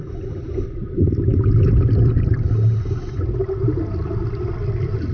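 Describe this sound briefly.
Underwater water noise picked up by an action camera in its waterproof housing.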